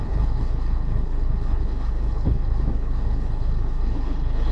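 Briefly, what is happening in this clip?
Steady low rumble of a car idling, heard from inside the cabin.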